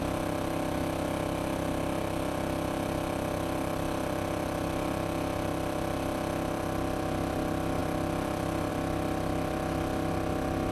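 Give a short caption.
Small outboard motor on a trimaran kayak running steadily, pushing the kayak along.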